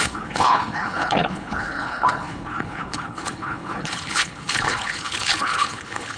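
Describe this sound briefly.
Vegetables handled in a stainless steel bowl of water: rustling leaves, sharp clicks and knocks against the bowl, and water sloshing as they are washed.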